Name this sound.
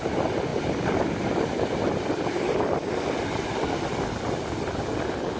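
ocean waves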